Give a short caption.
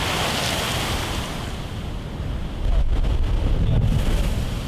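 Rough sea surf breaking and washing in, with wind buffeting the microphone.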